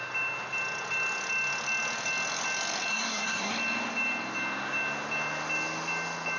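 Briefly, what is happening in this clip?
Road vehicles driving over a railroad grade crossing.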